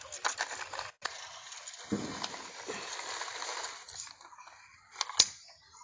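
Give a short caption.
Plastic toy excavator pushed by hand over gritty concrete, its wheels scraping and rattling, with scattered clicks.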